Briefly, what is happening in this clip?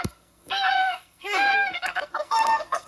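Geese honking.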